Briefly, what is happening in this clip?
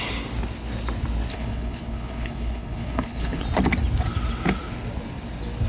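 Plastic roof-rack foot cover being pressed and fitted onto a crossbar foot by hand.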